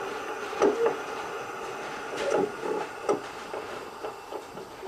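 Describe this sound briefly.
Gauge 1 model steam locomotive's sound decoder playing its standing sound.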